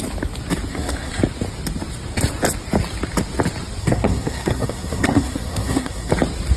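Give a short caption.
Footsteps on a hiking trail: irregular knocks and scuffs over a low rumble.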